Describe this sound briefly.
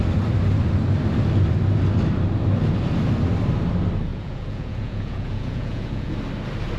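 Harbour ferry's engines rumbling low as the boat manoeuvres in to berth at a wharf.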